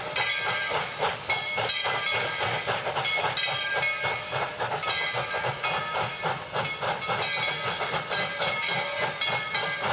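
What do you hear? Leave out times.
Steam locomotive working, a continuous hiss of steam with a fast, even pulsing beat over a set of steady ringing tones.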